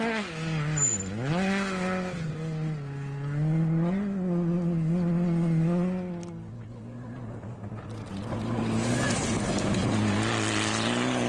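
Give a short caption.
Rally cars at full effort on a loose dirt stage, engines revving high and dropping back repeatedly through gear changes and lifts, with tyres scrabbling on gravel.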